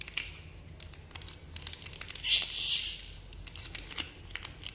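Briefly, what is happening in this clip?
Plastic Cadbury Dairy Milk chocolate bar wrappers and cardboard biscuit boxes crinkling and rustling as they are picked up and handled, with scattered clicks.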